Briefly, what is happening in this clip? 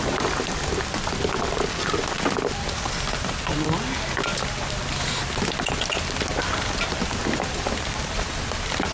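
Broth boiling in a wok over a wood fire.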